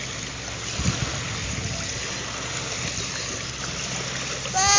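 Steady wash of sea surf and wind on a sandy beach. A brief low thud comes about a second in, and a high-pitched voice calls out with falling pitch near the end.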